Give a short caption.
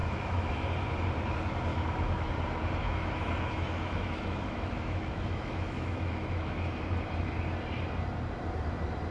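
Two-car KiHa 20 series diesel railcar set pulling away.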